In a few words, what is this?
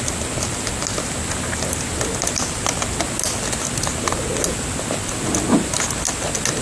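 flex cable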